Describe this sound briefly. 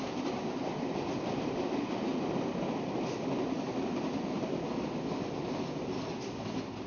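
London Underground Metropolitan line train running in alongside the platform, its wheels rumbling and clattering over the rail joints.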